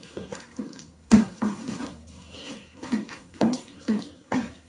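Wooden spoon stirring raw meat pieces into ground masala in a steel bowl: irregular wet squelches and scrapes.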